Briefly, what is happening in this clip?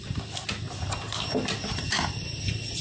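A person chewing boiled buffalo skin, with scattered wet mouth clicks.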